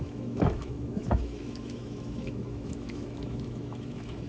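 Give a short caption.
A silicone spatula stirs beef cubes and vegetables in a pan, making soft wet squishing, with a few sharp knocks against the pan.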